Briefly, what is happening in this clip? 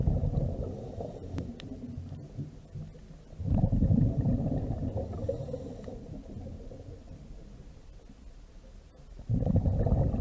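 A scuba diver's exhaled bubbles rumbling underwater.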